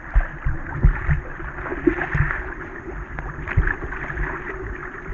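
River water sloshing and splashing against a GoPro's waterproof housing riding at the waterline of a floating inner tube, with a few dull knocks of water hitting the case.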